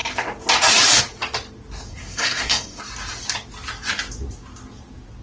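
A bite of printed paper torn off with the teeth, a loud rip about a second in, followed by the paper being chewed in the mouth in a string of small crackly crunches that die away before the end.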